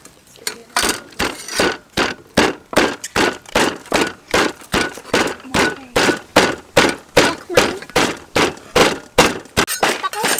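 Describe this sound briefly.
Steel meat cleaver chopping raw pork on a thick wooden chopping block.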